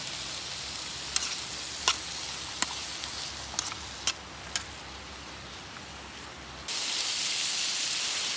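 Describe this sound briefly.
Stir-fry sizzling in a wok on a camp stove, with scattered clinks and scrapes of a metal spoon and the tossing pan.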